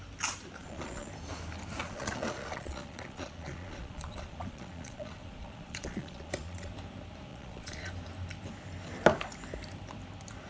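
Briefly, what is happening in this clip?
Close-up chewing and crunching of chicken nachos made with tortilla chips.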